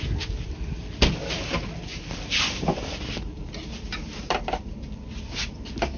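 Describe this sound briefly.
Irregular knocks and light clatter of cartons and kitchen items being picked up, handled and set down on a wooden counter, with one sharper knock late on.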